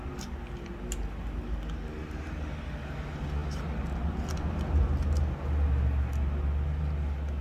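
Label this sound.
plastic parts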